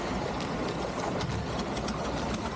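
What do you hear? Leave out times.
A motor engine running steadily under a loud, even rush of noise.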